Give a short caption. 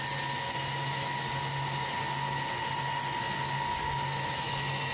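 Cooling fans of an HP ProLiant ML350 G6 tower server running, a loud steady whir with a fixed whine and a low, evenly pulsing hum.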